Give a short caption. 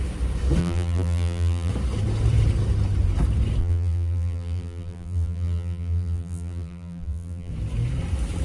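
Off-road vehicle engine running under load as it drives up a mud hill.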